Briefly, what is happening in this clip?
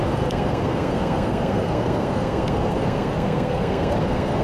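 Ocean surf breaking along a beach: a continuous, even, deep wash of noise, with no single wave standing out.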